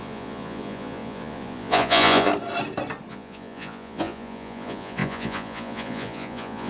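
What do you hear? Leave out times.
Kitchen pots and utensils clattering.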